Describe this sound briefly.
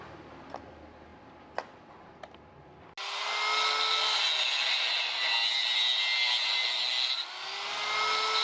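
Electric angle grinder with a cut-off disc cutting square steel tube; its whine sags in pitch as the disc bites into the metal and climbs back as the load eases, over and over.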